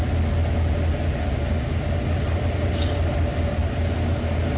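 Steady low rumble of a tanker under way at sea, with a faint steady hum above it.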